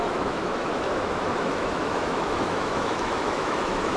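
Shallow, swift trout stream rushing steadily over rocks and riffles.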